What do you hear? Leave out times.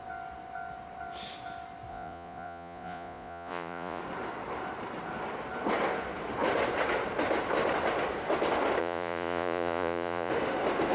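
A Japanese level-crossing alarm dings in a steady repeated pattern.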